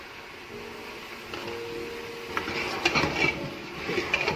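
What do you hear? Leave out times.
Sliced marrow dropped into hot oil and masala in an aluminium pressure cooker, sizzling.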